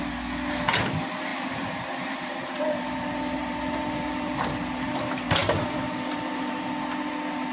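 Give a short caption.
Escorts backhoe loader working: a steady engine and hydraulic hum, with scattered knocks and clanks as the rear bucket digs into the soil.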